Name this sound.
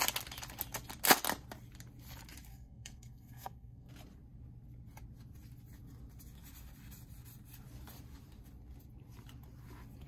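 foil wrapper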